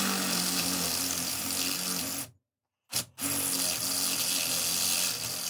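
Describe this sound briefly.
A handheld power tool switched on in a quick series of short blips.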